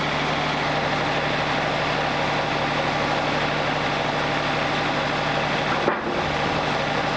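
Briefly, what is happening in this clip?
Wood-Mizer LT40 Wide sawmill running, its Yanmar diesel engine droning steadily while the band blade makes a slow cut through a poplar log. The blade is dull.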